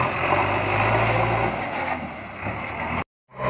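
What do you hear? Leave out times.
JCB 3DX backhoe loader's diesel engine running under load while it digs and dumps with its front bucket.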